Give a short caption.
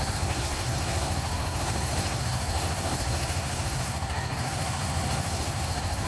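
Sawmill band saw running with a steady low drone.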